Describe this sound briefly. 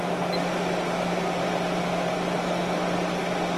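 Fedders 7500 BTU window air conditioner running with its fan on high: a steady rush of air over the compressor's hum.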